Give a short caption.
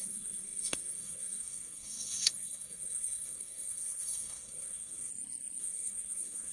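A steady, high-pitched chorus of insects.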